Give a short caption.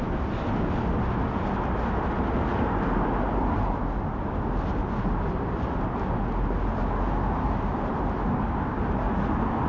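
Steady city street noise, mostly vehicle traffic passing, with a constant low rumble.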